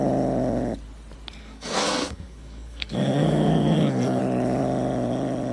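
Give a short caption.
Tabby kitten growling low and steady with a wooden stick clamped in its teeth, the growl of a kitten guarding something it holds.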